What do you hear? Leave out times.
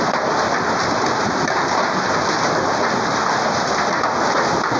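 Heavy hailstorm: rain and hailstones pelting down on the ground and roofs, a steady dense patter with no let-up.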